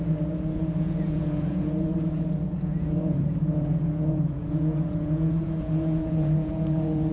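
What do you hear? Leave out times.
Racing jet ski engines running hard offshore, their pitch rising and falling as they speed along and turn.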